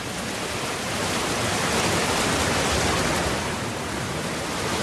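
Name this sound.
rain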